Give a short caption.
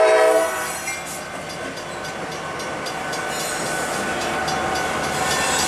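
Norfolk Southern diesel locomotive blowing its air horn for a grade crossing: a series of long blasts with short ones between.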